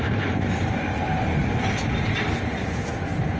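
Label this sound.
air filter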